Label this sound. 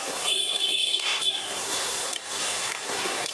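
street noise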